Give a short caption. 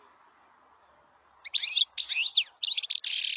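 European goldfinch singing.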